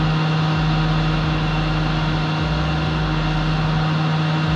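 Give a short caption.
Hot-air rework station blowing steadily with a constant hum while it heats surface-mount capacitors on a laptop motherboard to desolder them.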